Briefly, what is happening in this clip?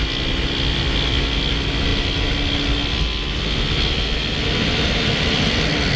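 2022 Zamco 250 motorcycle engine pulling away.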